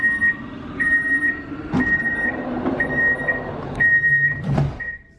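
Door-closing warning beeps of a Škoda Varsovia metro train: a high beep about half a second long, repeated about once a second, six times. The sliding doors close with a thud about four and a half seconds in, and the beeping stops.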